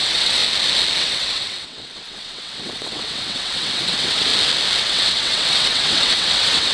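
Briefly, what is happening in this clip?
Flood water thundering out of the Wivenhoe Dam spillway gates: a loud, steady rush of churning water and spray.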